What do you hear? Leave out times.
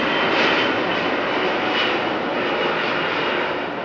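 A Boeing 777 freighter's GE90 turbofan engines on landing approach: a steady jet rush with a faint whine.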